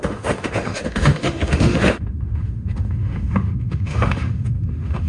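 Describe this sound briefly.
Mountain unicycle tyre crunching and scraping over rock and gravel as the rider passes close by.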